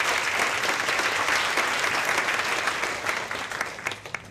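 Audience applauding, a dense clapping that dies away near the end.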